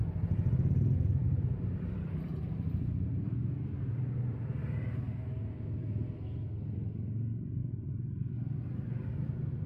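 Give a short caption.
A motor vehicle's engine running close by.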